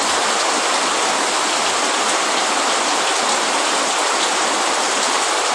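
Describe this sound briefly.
Rain falling steadily, an even hiss of drops with a few single drop ticks standing out.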